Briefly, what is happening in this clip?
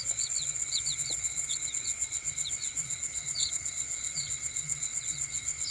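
A broody hen clucking in short, scattered notes while her chicks peep, over a steady, fast-pulsing chorus of night insects such as crickets.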